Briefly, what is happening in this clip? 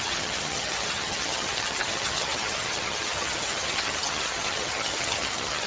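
Steady rain falling and splashing on a wet surface: a dense, even hiss of many drops that does not let up.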